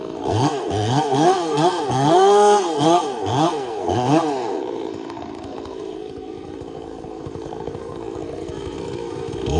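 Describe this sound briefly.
Two-stroke chainsaw making a felling cut in a large tree trunk.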